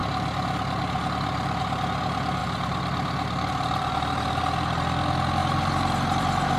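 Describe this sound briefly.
John Deere 6330 tractor's diesel engine running.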